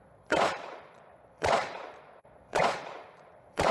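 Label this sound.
revolver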